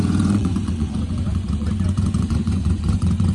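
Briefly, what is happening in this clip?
Vintage motorcycle engines idling with an uneven low beat.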